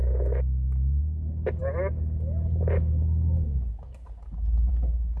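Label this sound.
car engine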